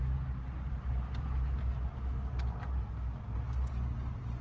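A vehicle engine running at a steady idle, a continuous low hum. A few faint clicks come from wiring and plugs being handled.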